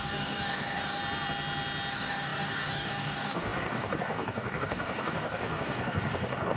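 CH-47 Chinook heard from inside the cabin: a loud, steady whine of turbine and transmission with several held tones. About three and a half seconds in it cuts to the helicopter heard from outside: broad noise with a rapid rotor beat.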